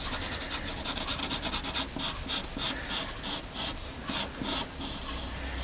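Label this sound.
pencil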